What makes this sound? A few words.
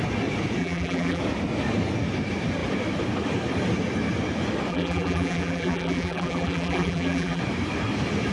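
freight train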